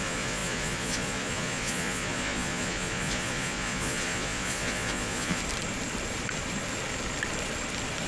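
Shell of a boiled quail egg crackling in small scattered clicks as fingers pick it off, with two sharper cracks about six and a half seconds in, over a steady background hiss.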